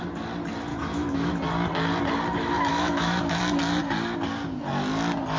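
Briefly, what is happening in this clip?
LS V8 engine revving hard in a car spinning donuts.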